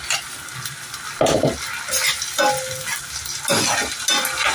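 A steel spoon scraping and stirring onion-and-masala paste around an iron kadhai, several scraping strokes over the faint sizzle of the paste frying.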